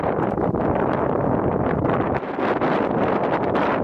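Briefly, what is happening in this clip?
Wind blowing hard across the microphone.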